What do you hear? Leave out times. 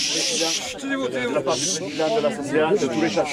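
Several people talking over one another in a group.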